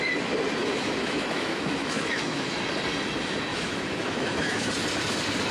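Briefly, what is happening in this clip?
The multi-chime air horn of a GE C40-8W locomotive sounding for a grade crossing.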